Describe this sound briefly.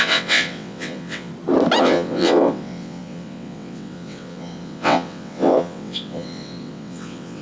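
Scattered clicks, taps and knocks of hands and utensils at work over a lemon juicer, with long quiet gaps between them.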